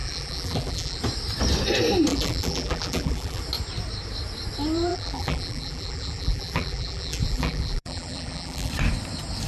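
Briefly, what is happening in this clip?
An insect, cricket-like, trilling steadily with a high, rapidly pulsing note.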